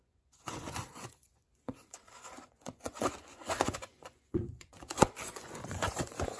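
A small pocket knife slitting plastic packing tape on a cardboard box, then the tape tearing and the cardboard flaps pulled apart: a run of scratchy crackles, rasps and clicks starting about half a second in and growing busier.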